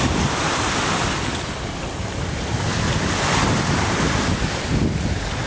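Small lake waves washing in over sand and pebbles at the water's edge, with wind buffeting the microphone.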